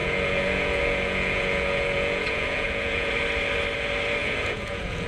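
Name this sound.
race car engine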